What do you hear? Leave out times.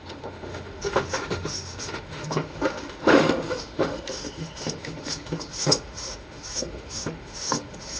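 Metal-on-metal clinks, knocks and scrapes from a screwdriver and the metal parts of a boiler water-level control being taken apart by hand.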